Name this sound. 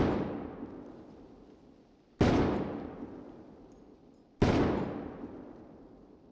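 rifle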